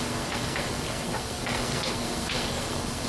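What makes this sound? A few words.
footsteps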